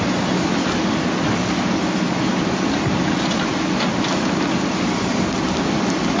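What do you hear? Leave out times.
Diesel engine of a JCB 3DX backhoe loader running steadily under load as the backhoe arm digs soil, with a few sharp knocks.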